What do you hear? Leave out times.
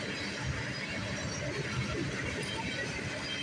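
Freight cars of a CSX coil train rolling past on steel wheels and rail, a steady rolling noise without a break.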